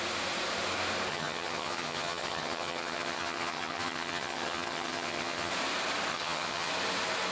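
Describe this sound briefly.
Steady rushing hiss of an electric pedestal fan running.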